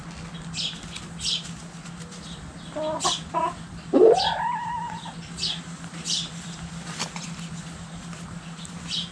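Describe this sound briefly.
Chickens in a coop.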